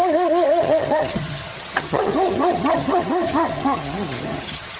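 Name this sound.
dog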